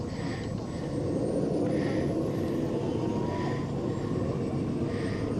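Model jet turbine (JetCat P-220RXi) of a scale Fiat G91 running on the runway: a steady rush with a thin high whine that climbs in pitch from about a second in as the turbine spools up.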